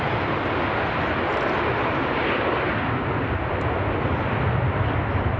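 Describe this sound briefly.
Boeing 737-200 jet engines (Pratt & Whitney JT8D low-bypass turbofans) running as the airliner rolls on the ground.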